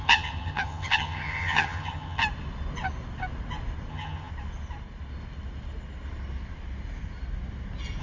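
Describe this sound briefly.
Waterbirds on a partly frozen pond calling.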